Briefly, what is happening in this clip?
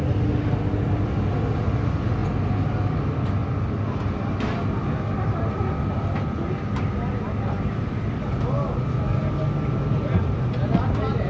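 Busy roadside stall ambience.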